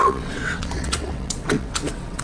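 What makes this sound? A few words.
breathing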